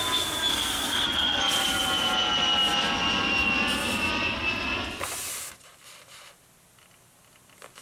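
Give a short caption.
Jet airliner engine noise.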